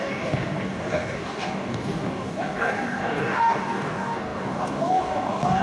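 Football players shouting and calling to one another on the pitch, with longer held calls about halfway through and near the end. A few sharp knocks come through as well.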